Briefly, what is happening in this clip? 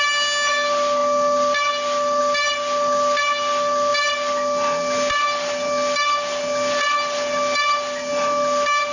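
Datron high-speed CNC mill cutting an aluminium block with a small end mill: a steady high whine with a hiss of cutting noise over it, broken by frequent short rasps as the tool bites in and changes direction.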